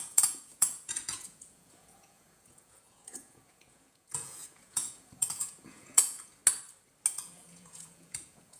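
Metal spoon clinking and scraping against a ceramic bowl while stirring and scooping food: a run of sharp clinks at the start, a pause of a few seconds, then a second, longer run of clinks.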